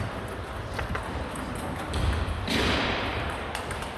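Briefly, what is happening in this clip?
Table tennis rally: the celluloid ball clicks sharply off rubber paddles and the table at uneven spacing, with low thuds of players' feet on a wooden sports hall floor.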